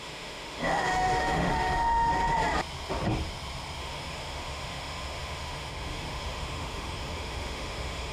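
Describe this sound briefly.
CNC mill-turn machine running.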